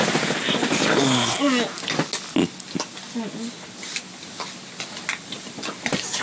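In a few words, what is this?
child voice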